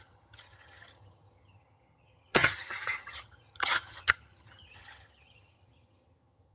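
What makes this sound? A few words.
BB gun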